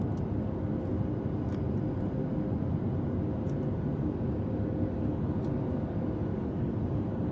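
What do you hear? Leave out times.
Airliner cabin air conditioning: a steady rush of air from the overhead air vents over the cabin's low drone, with a faint steady hum through it.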